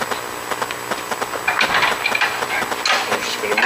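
A wrench ratcheting on a conveyor belt take-up bolt as it is tightened: a run of light metal clicks, with a few sharper clinks in the second half.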